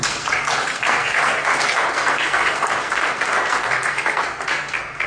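Audience applauding, a dense patter of many hands clapping that starts all at once and dies away near the end.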